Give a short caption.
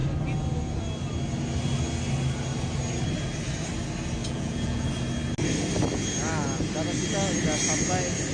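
Steady low rumble of airport apron vehicle and aircraft engines, with passengers' voices in the background.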